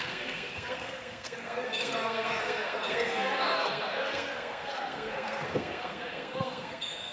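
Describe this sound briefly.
Several young people's voices calling and chattering across a large, echoing sports hall, with a ball bouncing and being struck on the hard court now and then.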